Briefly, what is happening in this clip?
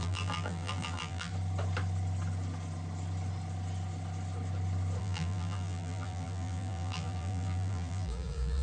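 Kitchen knife cutting and chopping green vegetables: a string of sharp taps, some in quick runs, over a steady low hum.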